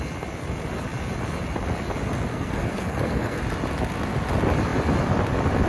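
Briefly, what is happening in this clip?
Wind rushing over the microphone and road noise from a moving vehicle at speed.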